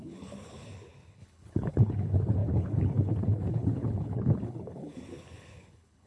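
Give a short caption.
Scuba diver breathing through a regulator underwater: a short hissing inhale.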